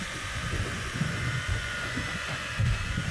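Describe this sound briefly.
Electric deep-drop fishing reel, powered from a 12 V battery, winding line in: a steady motor whine that wavers slowly in pitch, over low rumbling and irregular thumps.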